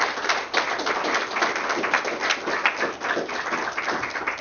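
Audience applauding: a dense patter of hand claps that starts as the talk ends and tapers off near the end.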